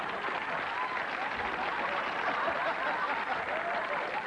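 Studio audience laughing and applauding: a dense, steady wash of many voices laughing mixed with clapping.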